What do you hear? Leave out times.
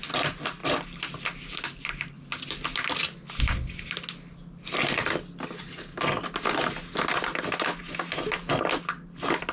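Plastic pouch of Muc-Off tubeless sealant being squeezed by hand to empty it through the tyre valve, crinkling in many irregular crackles.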